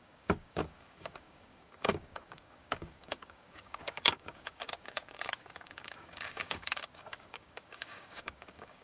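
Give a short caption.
A small plastic storage box being handled: scattered sharp clicks and knocks of its plastic lid and body.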